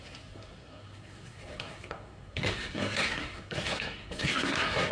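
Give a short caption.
Metal spoon scooping rolled oats from a plastic bag into a saucepan and stirring them, with irregular scrapes, rustles and clinks of the spoon against the pan.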